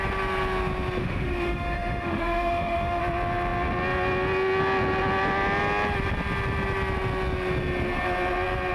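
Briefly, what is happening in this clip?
Yamaha race motorcycle's engine running hard at high revs, heard from on board the bike, over steady wind rush.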